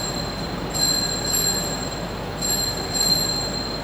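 Altar bell rung at the elevation of the consecrated host: a high, bright ringing in three short bursts, each a double shake, coming about a second and a half apart.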